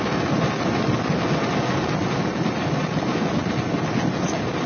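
Steady road and engine noise of a car moving at highway speed, heard from inside the cabin.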